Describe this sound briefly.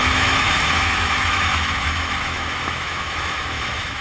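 Supermoto motorcycle engine running under way with wind rushing over the camera microphone, the engine pitch rising and falling as the rider accelerates and backs off through the curves.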